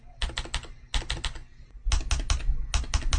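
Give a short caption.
Typing on a WK870 tenkeyless mechanical keyboard with stock Gazzew U4Tx tactile switches and Cherry-profile PBT keycaps: runs of quick keystrokes with short pauses between them.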